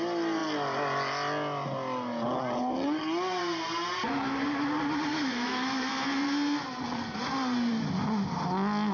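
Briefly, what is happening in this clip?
Lancia Stratos rally car's engine revving hard through a bend, its pitch rising and dropping with the gear changes.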